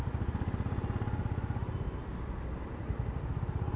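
Honda motorcycle engine running at low speed, a steady rapid low thumping from the exhaust, heard close up from the rider's seat.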